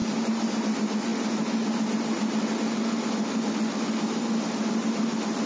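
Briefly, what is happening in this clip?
A machine running steadily: a constant low hum with a hiss above it, unchanging throughout.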